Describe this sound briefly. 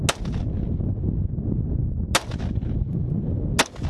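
AR-15 rifle fired semi-automatic.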